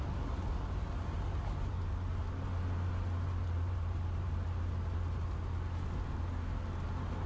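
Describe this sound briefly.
1979 Alfa Romeo Alfetta's four-cylinder engine heard from inside the cabin on the move, a steady low drone.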